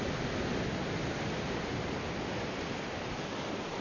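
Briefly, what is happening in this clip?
Ocean surf on a sandy beach: the wash of breaking waves swelling and ebbing in two long surges, with some wind.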